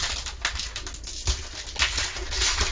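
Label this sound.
card pack wrapper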